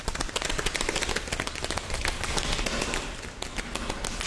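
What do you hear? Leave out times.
A rapid, irregular patter of light taps and clicks that swells and eases several times.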